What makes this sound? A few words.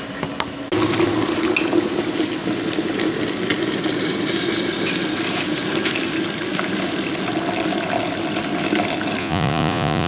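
pouring water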